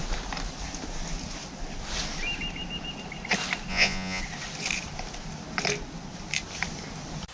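A few sharp clicks and knocks of a scoped hunting rifle being handled and readied by a kneeling hunter, the loudest about five and a half seconds in, over a quiet outdoor background.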